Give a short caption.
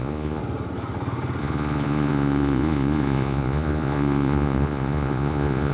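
Motorcycle engine running steadily while riding along a road, with wind rush on the microphone.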